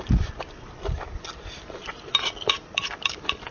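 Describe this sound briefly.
Chopsticks clicking and scraping against a bowl as rice is shovelled into the mouth, with chewing between, many short clicks throughout.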